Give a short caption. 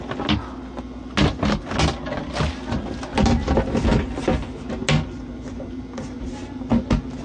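Hard clear plastic flip-top storage bin being handled, its lid and body knocking and clicking together in an irregular string of sharp taps and thunks, several of them loud.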